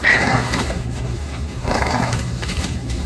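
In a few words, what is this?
puppy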